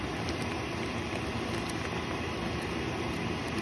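Pot of fish curry simmering on the stove: a steady hiss and low rumble with a few faint pops.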